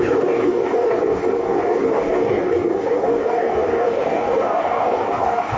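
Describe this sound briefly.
Water running steadily, with no break.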